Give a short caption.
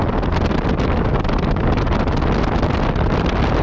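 Steady wind noise on the microphone from riding a Yamaha MT-09 Tracer motorcycle, with the bike's three-cylinder engine running faintly underneath.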